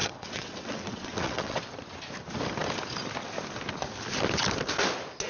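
Lump charcoal pouring from a paper bag into a metal chimney starter, the chunks clattering and rattling against the steel, with two sharper knocks near the end.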